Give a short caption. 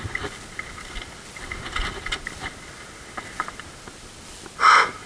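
Mountain bike clattering and rattling over the bumps of a dirt trail and wooden boardwalk.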